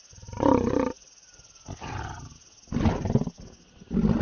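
Lions growling in four short, rough bursts about a second apart; the second is quieter than the others.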